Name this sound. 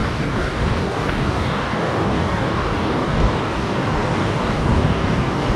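river rapids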